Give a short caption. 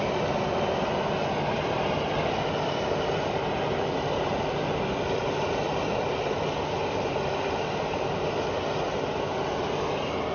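New Holland 8080 MS combine harvester running as it cuts and threshes ripe rice, its engine and threshing machinery making a steady, dense mechanical noise.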